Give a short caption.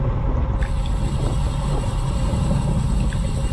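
Wind buffeting an action camera's microphone on a road bike moving at racing speed, over the rumble of tyres on the road, with scattered short knocks.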